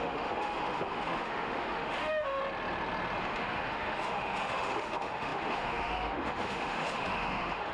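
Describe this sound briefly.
Peterbilt 320 side-loader garbage truck's diesel engine running hard and revving up and down close by while its automated arm and packer work.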